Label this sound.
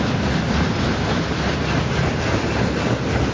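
freight train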